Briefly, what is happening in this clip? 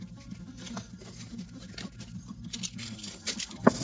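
A rag rubbing back and forth over the wooden top of an old radio cabinet in quick, repeated strokes, wiping off varnish softened by paint stripper.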